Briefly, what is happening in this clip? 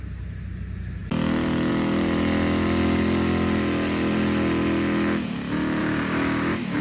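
Diesel pulling pickup truck at full throttle dragging a pull sled.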